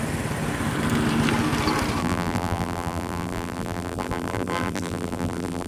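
Outdoor road-traffic noise: a steady low engine rumble, with short pitched tones about one and four and a half seconds in.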